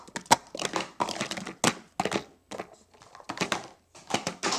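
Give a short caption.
Plastic speed-stacking cups clattering in quick runs of clicks as they are stacked up and brought down in the cycle sequence.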